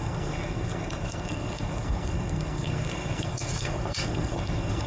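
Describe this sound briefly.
Great Pyrenees faintly chewing soft food chunks taken from a hand.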